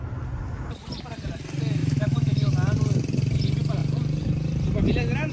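Car driving along a highway, heard from inside the cabin as a steady road and engine noise. A little after half a second in, the sound changes to a louder steady engine hum with faint voices over it.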